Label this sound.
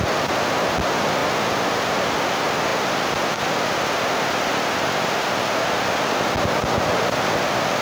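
noise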